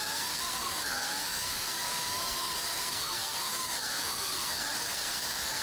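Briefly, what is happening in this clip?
FPV drone's motors and propellers whining loudly throughout.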